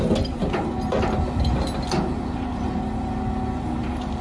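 Heavy machine's engine running steadily, with a few short knocks scattered through.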